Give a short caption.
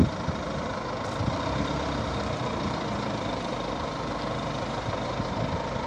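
Caterpillar wheel loader's diesel engine running steadily.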